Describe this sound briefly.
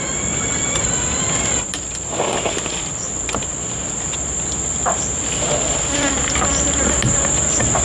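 Insect chorus: a steady high-pitched drone, with scattered short clicks over it.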